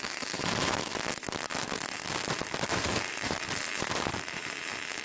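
Sanqiao MAG-285GMA MIG welder running gasless wire at about 40 A and 13.5 V, its arc crackling steadily and throwing spatter as a weld bead is laid.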